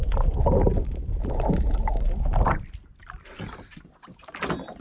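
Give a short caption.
Small boat underway.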